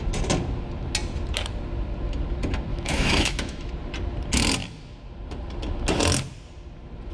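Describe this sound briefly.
Hand work at a steel motor control center cabinet: scattered clicks and knocks of tools, sheet-metal doors and parts being handled.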